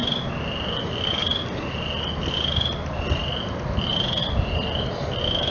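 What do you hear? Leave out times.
A frog calling.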